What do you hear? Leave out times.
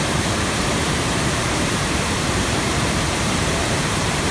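Steady, loud rush of a fast torrent of muddy whitewater foaming past a river water intake.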